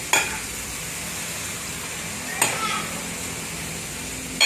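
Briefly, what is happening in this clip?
A spoon clinking against a plate of rice: four sharp clinks.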